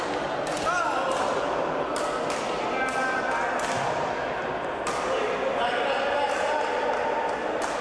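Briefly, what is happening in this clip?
Echoing voices of players and onlookers chatting and calling across a sports hall, with frequent sharp knocks and thuds from badminton play on a wooden court.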